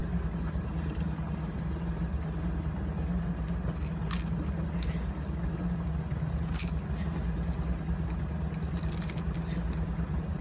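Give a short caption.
Small fishing boat's engine running steadily at slow trolling speed, a constant low hum, with a few sharp clinks and knocks on board.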